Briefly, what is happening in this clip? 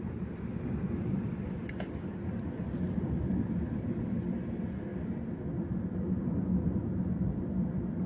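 Steady low rumble of road and engine noise heard inside a moving car's cabin, with a few faint clicks.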